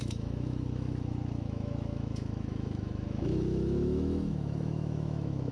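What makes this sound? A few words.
motorcycle engine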